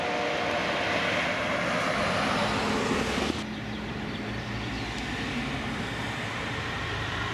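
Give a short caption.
Classic cars driving past one after another, engines running over tyre and road noise.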